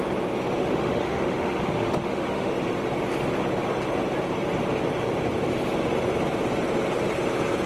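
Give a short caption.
A sailing catamaran's engine running steadily as the boat motors under way with its sails down, a steady drone with several held tones.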